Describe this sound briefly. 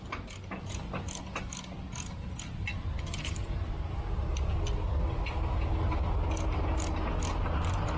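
Socket ratchet clicking in fast runs as a nut is worked off a length of threaded rod, with metal tool clinks.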